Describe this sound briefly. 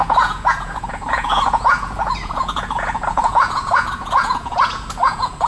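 White-breasted waterhen calling.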